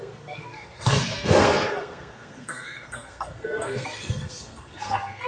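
Indistinct talk from people around a table tennis table, with a loud, noisy burst lasting about a second, about a second in.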